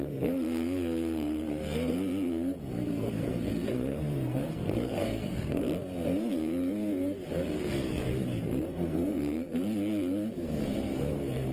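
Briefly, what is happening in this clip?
KTM MX2 motocross bike's engine racing, heard close up from the rider's helmet: revving hard and shifting, its pitch climbing and dropping as the throttle opens and closes, with brief dips a few times.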